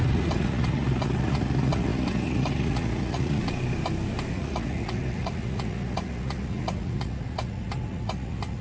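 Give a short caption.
Car engine idling.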